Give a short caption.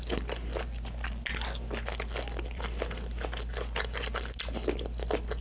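Close-miked chewing of a mouthful of cream pasta with shrimp.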